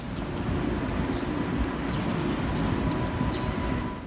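Steady low rumble of city street traffic, with a faint thin steady tone above it.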